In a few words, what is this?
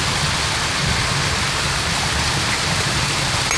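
machete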